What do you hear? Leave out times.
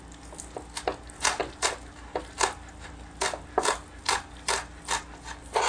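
Japanese kitchen knife thinly slicing green onion tops on a wooden cutting board.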